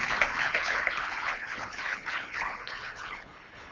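Audience applause, faint and thinning, fading away to nothing about three and a half seconds in.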